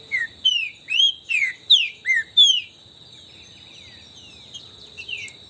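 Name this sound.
songbird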